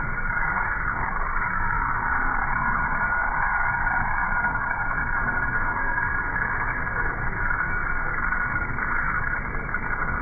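Outdoor ambience played back slowed down, heard as a steady low rumbling drone with a faint falling tone near the end.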